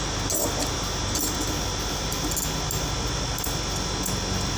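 Tailor's scissors snipping through the cotton fabric of a neck piece being trimmed: several short, faint snips and clicks at uneven intervals over a low steady hum.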